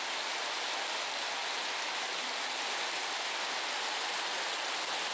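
Heavy rain falling on a corrugated sheet porch roof, a steady, even hiss with no break.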